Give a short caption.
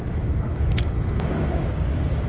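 Steady low outdoor rumble over open water.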